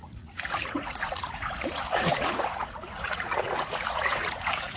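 Water splashing and trickling in quick, irregular bursts, starting about half a second in.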